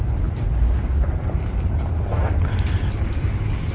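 Outdoor wind rumbling on the microphone: an uneven, steady low rumble with no distinct events.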